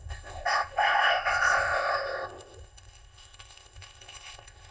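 A rooster crowing once: a loud cock-a-doodle-doo about a second and a half long, starting about a second in.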